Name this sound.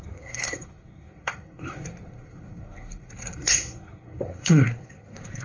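fishing reel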